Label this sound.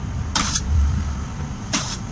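handling noise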